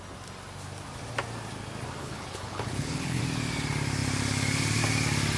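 A motor vehicle's engine running and growing steadily louder, strongest in the last few seconds, with a thin high whine over it and a couple of faint ticks early on.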